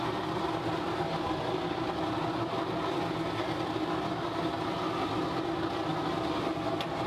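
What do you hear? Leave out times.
Waste oil burner firing steadily into a steel-drum furnace: a loud, even rushing rumble of the flame and air that holds unchanged throughout.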